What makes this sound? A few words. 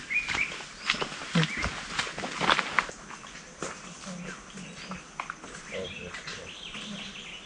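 footsteps, birds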